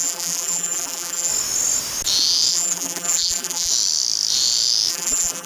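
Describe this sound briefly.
Insects chirring in a steady, high-pitched pulsing chorus.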